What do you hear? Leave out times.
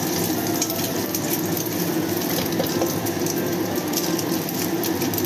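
Egg frying in black sesame oil in a wok, a steady sizzle full of fine crackles, with a spatula scraping and tapping the pan. A steady low hum runs underneath.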